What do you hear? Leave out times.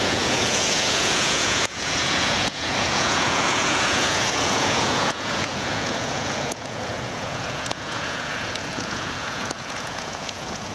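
Heavy rain noise mixed with the distant roar of a Boeing 737-800's jet engines on its take-off run.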